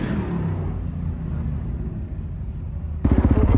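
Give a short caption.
Dirt bike engine, likely a 450 four-stroke.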